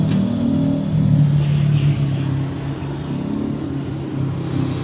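A steady low motor drone, louder for the first couple of seconds and then easing off a little.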